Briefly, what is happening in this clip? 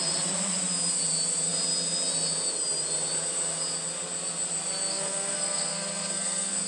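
Quadcopter's brushless motors and propellers buzzing steadily in hover, with a high whine over a low propeller drone.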